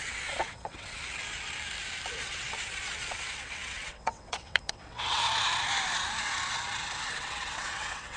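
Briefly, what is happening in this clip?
Losi Micro Crawler's tiny electric motor and gearbox whirring in stop-start bursts as it crawls.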